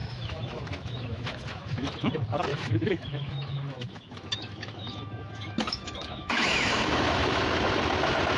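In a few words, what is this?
diesel engine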